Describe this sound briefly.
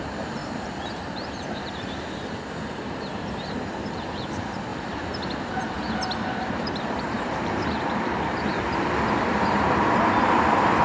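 Standing steam locomotive simmering with a steady hiss of steam.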